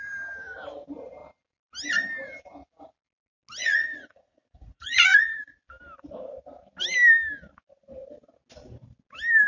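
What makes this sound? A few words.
kitten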